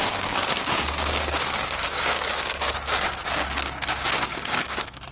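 Clear plastic bag of loose mushroom spawn crinkling and rustling as it is squeezed and handled, fading near the end.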